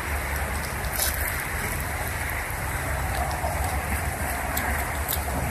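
Steady low wind rumble on the microphone outdoors, with a few faint, sharp high clicks.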